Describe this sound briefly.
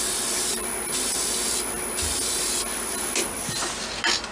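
Aerosol can of clear lacquer spraying in several short hissing bursts onto a bowl turning on a wood lathe.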